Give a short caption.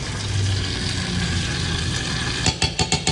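Kitchen prep sounds: scattered clinks and taps of utensils and seasoning containers around a glass measuring cup of beaten eggs, over a steady low hum.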